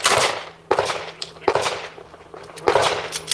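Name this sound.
pistol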